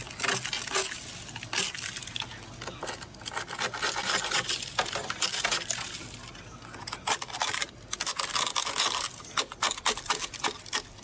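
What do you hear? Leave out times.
Thick freezer frost being scraped off the inside wall of a chest freezer with a plastic scraper: rapid scraping strokes in dense runs, with brief pauses between runs.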